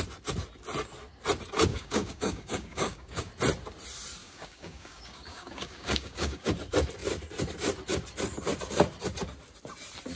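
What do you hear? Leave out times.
Cardboard shipping box being opened and pulled apart by hand.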